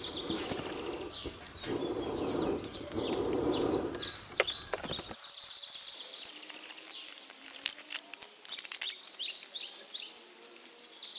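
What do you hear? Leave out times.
Small birds chirping in about four short bursts of quick high notes, over scattered sharp crackles of an open wood cooking fire.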